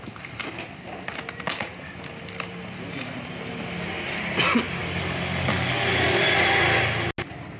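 A parcel being handled and unpacked: a few sharp knocks and clatter. Then a noise swells over a few seconds and cuts off suddenly.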